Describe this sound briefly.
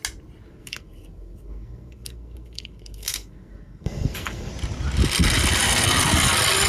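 A few light clicks of toy cars being handled.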